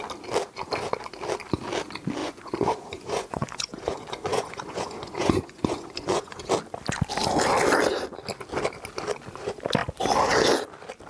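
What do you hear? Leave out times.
A person biting into and chewing juicy watermelon flesh: continuous wet, crunchy bites and chewing.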